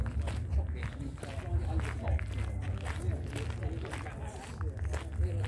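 Footsteps on a gravel path, a few to the second, over distant talking and a steady low rumble.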